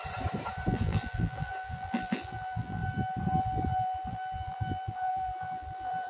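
Level-crossing warning alarm sounding one steady tone that cuts off shortly before the end, as the train has cleared the crossing. A low uneven rumble runs underneath, with a single sharp click a little past one and a half seconds in.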